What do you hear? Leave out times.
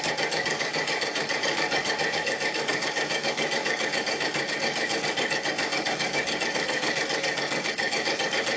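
Homemade solenoid engine running: a truck PTO idle solenoid pulls its plunger on each stroke, switched by a microswitch off the crank, and turns a heavy flywheel. The result is a rapid, even, steady mechanical clatter as the engine is left to get up to speed.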